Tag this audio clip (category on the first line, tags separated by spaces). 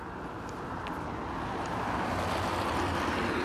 Soundscapes > Urban
car tampere vehicle